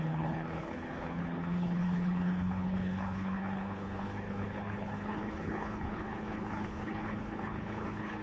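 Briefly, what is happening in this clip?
Ford Transit banger van's engine running hard at fairly steady high revs.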